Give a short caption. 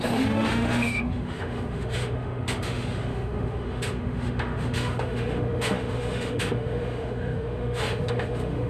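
Fishing boat's engine running steadily, with irregular short scrapes and knocks of shovels working crushed ice in the fish hold.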